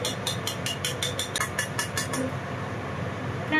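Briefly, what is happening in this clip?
Steady hum of a kitchen fan.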